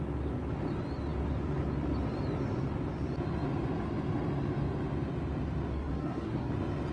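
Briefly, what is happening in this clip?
2006 Bard wall-hung heat pump running in cooling mode, its compressor and condenser fan giving a steady, loud hum.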